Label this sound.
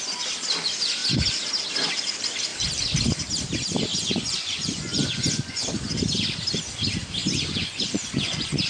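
wildlife chorus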